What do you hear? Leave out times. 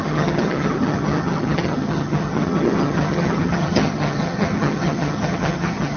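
Two steam-hauled trains running side by side at speed, heard from an open carriage window: steady wheel clatter over the rail joints mixed with the working steam and exhaust of LMS Stanier 8F 2-8-0 No. 48305 on the adjacent track.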